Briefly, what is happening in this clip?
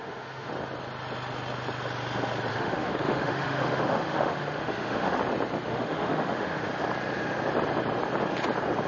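Engine of an off-road vehicle running as it drives slowly along a gravel road, mixed with steady tyre-on-gravel and rattling noise.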